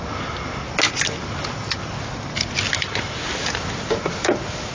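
Irregular sharp clicks and taps from hands and a small tool working thin wires and plastic quick-splice connectors, the loudest about half a second in and near the end.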